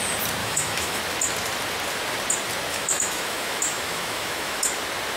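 Soft, steady mountain breeze hiss, with short high-pitched chirps from a small animal about every half second to second, irregularly spaced.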